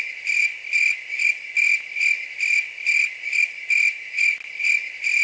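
Crickets chirping: one high, even-pitched chirp repeated steadily about twice a second.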